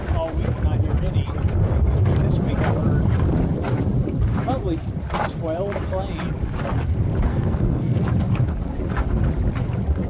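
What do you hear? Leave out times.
Wind buffeting the microphone and water slapping against the hull of a small metal boat under way on choppy water, a steady low rumble broken by frequent short splashes.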